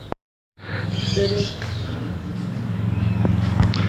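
Birds chirping with short whistled calls over a faint steady low hum, after the sound drops out completely for a moment shortly after the start.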